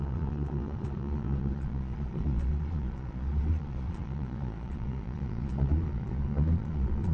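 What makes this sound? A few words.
car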